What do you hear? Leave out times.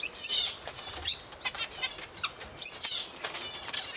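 A mixed flock of small aviary birds chirping and twittering, many rapid high calls overlapping without a break.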